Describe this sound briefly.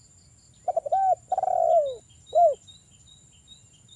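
Spotted dove cooing.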